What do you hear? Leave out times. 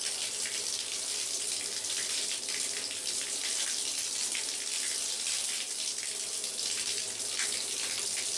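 Water running steadily from a tap into a bathtub, a continuous hiss, with a faint steady hum beneath it.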